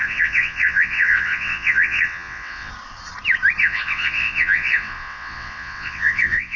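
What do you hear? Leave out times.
Asian paradise flycatcher calling.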